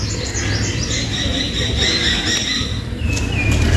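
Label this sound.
bird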